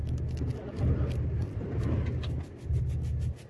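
A small knife cutting fresh coriander held in the hand, making a run of light clicks and snips, over a steady low rumble that drops out briefly a few times.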